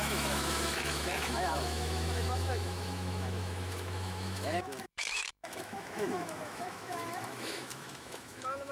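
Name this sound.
motorcycle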